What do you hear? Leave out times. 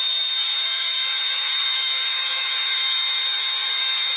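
Trim router in a router table running with a round-over bit: a steady high whine over a rasping hiss as a thin square wooden stick is fed past the bit, its corners cut off to round it into a rod.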